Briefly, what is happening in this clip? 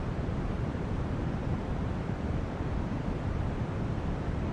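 Steady tinnitus-masking white noise: an even, unchanging rushing hiss, heavier in the low end than in the highs.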